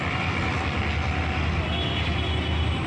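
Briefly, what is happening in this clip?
Steady low drone of an approaching diesel-electric locomotive, mixed with road traffic, growing slowly louder as the train draws nearer.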